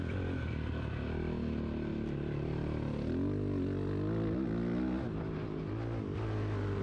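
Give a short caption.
Cannondale quad's single-cylinder four-stroke engine under way, its revs climbing and dropping again and again as the throttle is worked and the gears change.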